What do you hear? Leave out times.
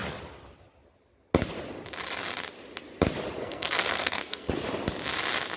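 A 19-shot consumer firework cake firing.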